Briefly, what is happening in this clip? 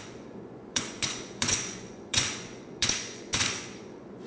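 Flat glass gems being handled, clicking against each other and the wooden tabletop in irregular sharp clicks, some in quick clusters, each with a brief glassy ring.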